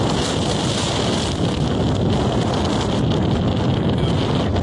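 Strong wind buffeting a phone's microphone: a steady, loud rush of wind noise.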